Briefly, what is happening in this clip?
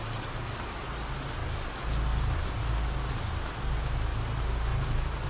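Steady rain falling, an ambient rain recording, with a low rumble underneath.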